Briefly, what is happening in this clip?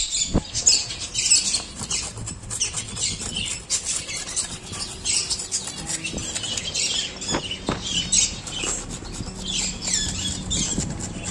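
Golok (machete) blade scraping the dry bark off a tree branch in quick, repeated strokes, smoothing the wood.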